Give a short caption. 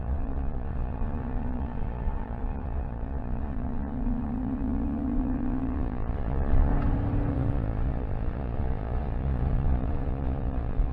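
Chevrolet Corvette C7 Grand Sport's 6.2-litre V8 running hard on a race track, heard from inside the cabin under heavy road and tyre rumble.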